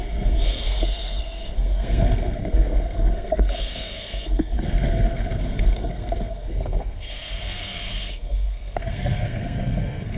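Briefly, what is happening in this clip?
Scuba diver breathing through a regulator underwater.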